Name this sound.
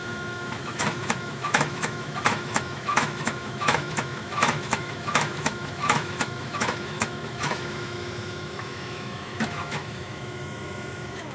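hammer on steel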